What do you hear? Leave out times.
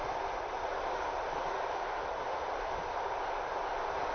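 A freight train of gondola wagons passes close alongside a moving passenger train, with a loud, steady rushing rumble and wheel clatter.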